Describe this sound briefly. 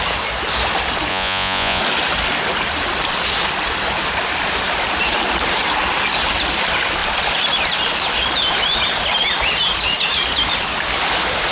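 Fast river water running steadily over shallows, with spells of high chirping from birds coming and going.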